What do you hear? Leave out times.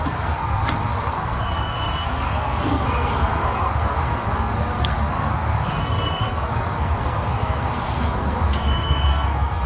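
Forest ambience: a steady high insect drone.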